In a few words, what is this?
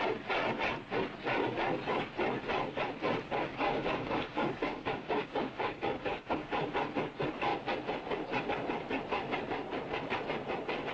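steam locomotive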